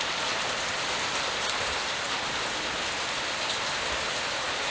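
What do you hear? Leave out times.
Steady rain falling.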